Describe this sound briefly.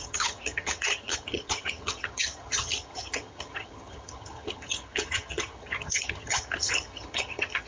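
A person eating chicken curry and rice by hand, close-miked: chewing and biting with many sharp, irregular clicks of the mouth and food.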